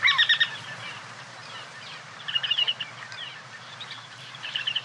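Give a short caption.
A flock of birds calling: many short, overlapping calls, with a few louder calls standing out now and then.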